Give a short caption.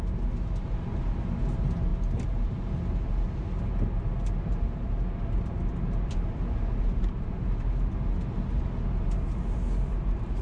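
Car driving: steady engine and tyre rumble, with a few faint clicks scattered through it.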